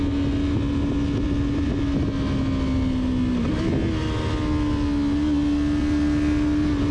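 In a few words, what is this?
motorcycle engine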